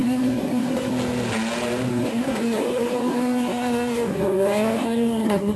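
Modified off-road 4x4's engine revving hard at a steady high pitch as it drives through deep sand, with two brief sharp drops in revs about four and five and a half seconds in.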